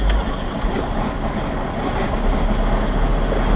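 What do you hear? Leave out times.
A car driving along a street, heard from inside the car: steady engine and tyre rumble.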